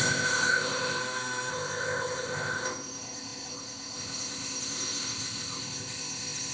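CNC router spindle running with a small end mill cutting fret slots into a wooden jig: a steady high whine with several held tones. It drops in level about three seconds in, then builds again.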